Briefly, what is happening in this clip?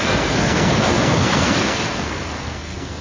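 Small ocean waves breaking and washing up the sand, with wind rumbling on the microphone.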